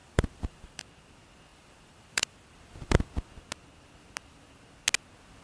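Scattered sharp clicks and crackles, about a dozen at uneven intervals, over a faint steady hiss; the loudest cluster comes about two and a half seconds in.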